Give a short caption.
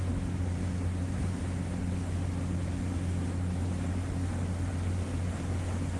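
A passenger ferry's diesel engines running steadily under way, a deep even hum, with the rush of water from the propeller wake behind the stern.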